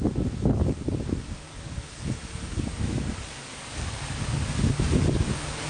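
Wind buffeting the microphone outdoors, an uneven low rumble that rises and falls in gusts.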